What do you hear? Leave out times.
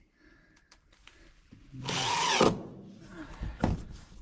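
Cordless power driver sinking a long wood screw into a pine 2x4 floor block.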